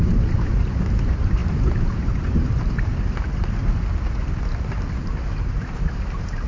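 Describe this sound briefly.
Rain falling, with scattered faint drip-like ticks and a low rumble that dies away as the whole sound gradually fades.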